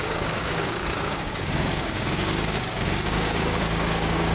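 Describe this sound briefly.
Racing kart's small engine heard onboard at close range during a lap, its pitch rising as it accelerates out of corners and dropping back when the throttle comes off, over and over.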